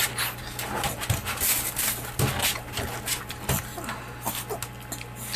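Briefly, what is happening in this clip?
Close handling noises as a steel hemostat clamps and twists the ear hair of a Maltese puppy: fur rustling and irregular small clicks and knocks.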